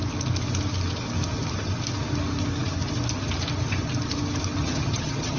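A battered chicken nugget deep-frying in hot oil in a deep fryer's wire basket: a steady sizzle with many small crackles and pops, over a steady low hum.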